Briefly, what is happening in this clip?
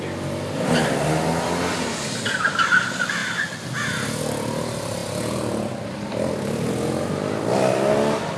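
BMW RT-P police motorcycle's boxer-twin engine revving up and dropping back again and again as it is ridden hard through tight cone turns, with short tire squeals between the revs.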